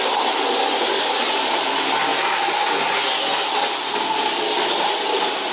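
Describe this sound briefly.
Gilbert American Flyer 499 New Haven S-gauge electric locomotive running on metal track: a steady whir and rattle of its motor and wheels, with no pauses.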